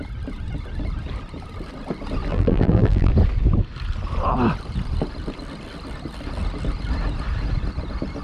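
Wind buffeting the microphone and seawater slapping and splashing against a kayak's hull, with irregular knocks, busiest in the middle.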